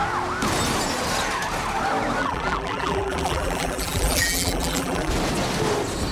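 Police car sirens rising and falling quickly over a din of speeding cars, then a car crash about three and a half to four and a half seconds in, with sharp impacts and glass shattering.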